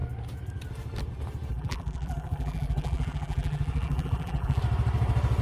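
Motorcycle engine running with a rapid, even pulsing beat that grows gradually louder.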